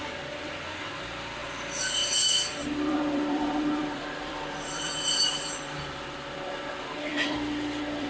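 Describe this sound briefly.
Meat band saw running with a steady motor hum.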